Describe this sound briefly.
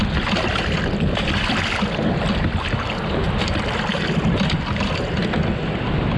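Water lapping against a kayak hull with wind on the microphone, broken by scattered knocks.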